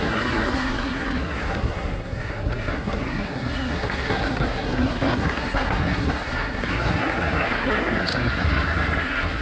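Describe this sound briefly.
Wind rushing over an action camera's microphone and tyres rolling over a dirt trail while riding a mountain bike, with a few sharp clicks and rattles from the bike.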